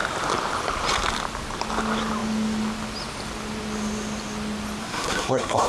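Shimano Rarenium 1000 spinning reel being wound on a lure retrieve, a faint, even low hum that starts about a second in.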